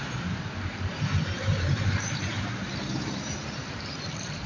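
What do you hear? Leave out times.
City street traffic.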